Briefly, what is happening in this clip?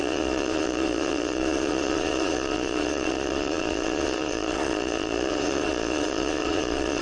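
Steady, unchanging mechanical hum with one strong low tone and several fainter higher tones above it.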